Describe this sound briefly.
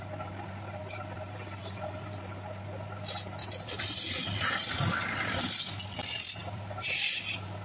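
A hand-held chisel scrapes and cuts into the hollow of a wooden mortar spinning on a lathe, in repeated rasping strokes over the steady hum of the lathe's electric motor.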